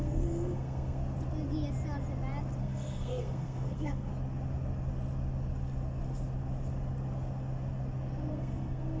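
Steady engine and road drone heard from inside a moving vehicle at highway speed, with faint voices in the background.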